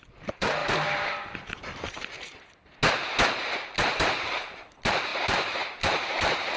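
Rapid 9mm pistol shots from a Glock 19, about a dozen in quick pairs: two near the start, then after a short pause five more pairs in steady succession.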